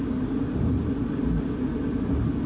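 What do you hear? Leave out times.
Steady low rumble of a car idling, heard from inside its cabin, with irregular low gusts of wind.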